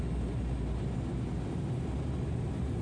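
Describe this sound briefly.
Steady cabin noise inside an Embraer 195 airliner on its approach to land: the constant deep rumble and rush of its turbofan engines and airflow, unchanging throughout.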